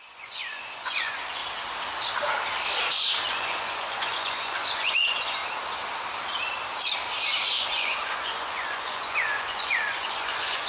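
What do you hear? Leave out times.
Birds chirping and calling.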